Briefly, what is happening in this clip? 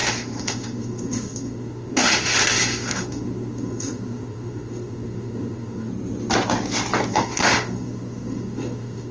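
Crisp shoestring potato sticks (batata palha) rattling in a plastic tub as they are shaken out in about six short bursts.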